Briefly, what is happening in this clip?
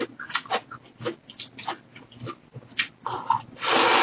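Close-miked mukbang eating sounds.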